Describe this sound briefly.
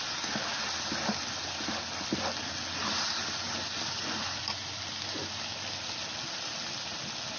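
Meat and potato curry sizzling steadily in a large metal pot, with scattered clicks and knocks from a long-handled ladle scraping against the pot as it is stirred.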